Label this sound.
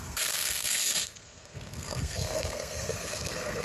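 pouring water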